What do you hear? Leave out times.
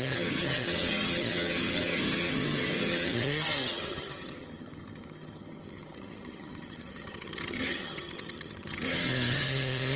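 Chainsaw cutting dead trees, running hard in three spells with its pitch wavering as it works.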